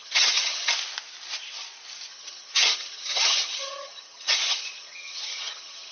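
A hoe chopping into weeds and soil: three sharp strikes about two seconds apart, each followed by a brief rustle of cut leaves and stems.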